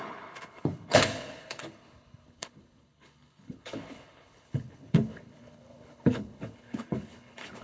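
A fire truck's cab door being opened and someone climbing into the crew cab: a sharp bang about half a second in is the loudest, followed by scattered knocks and thuds.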